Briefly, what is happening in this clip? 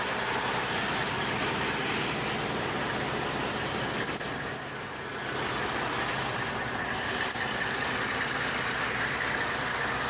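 Diesel semi truck idling steadily.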